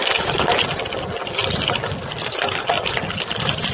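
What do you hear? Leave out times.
Bicycle tyres crunching and crackling over a loose gravel track.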